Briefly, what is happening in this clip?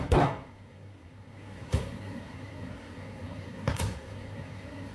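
Kitchen knife cutting garlic cloves, the blade knocking on the cutting board.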